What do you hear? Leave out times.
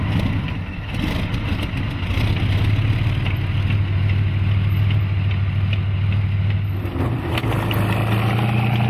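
Kharkiv V-2 38.8-litre V12 tank diesel in a T-34 running with a steady low note.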